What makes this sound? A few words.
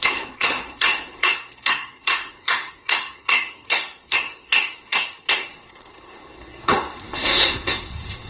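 hammer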